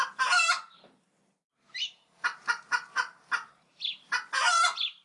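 Short clucking calls like a chicken's: a few near the start, a quick run of about five short clucks near the middle, and a longer, louder call near the end.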